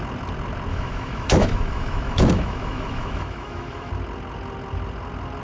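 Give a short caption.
Ambulance engine idling steadily.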